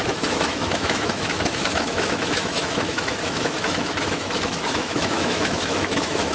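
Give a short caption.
Front-loading washing machine spinning hard out of balance, the whole cabinet shaking and banging against its wooden pallet in a loud, continuous, rapid clatter. The door has broken open and the machine is shaking itself apart.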